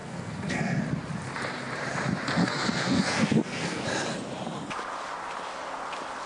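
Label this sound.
wind noise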